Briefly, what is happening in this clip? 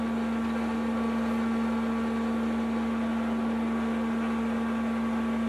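Jointer running with a strong steady hum while a rough-sawn ash board is face-jointed, with harsher cutting noise during two passes.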